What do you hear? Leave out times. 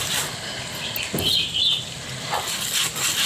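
Stone roller of a sil-batta scraping and crushing fried onion on a flat stone grinding slab.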